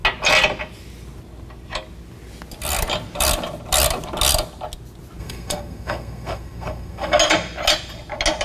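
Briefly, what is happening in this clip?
Hand ratchet with a 24 mm socket backing out a frame-extension bolt.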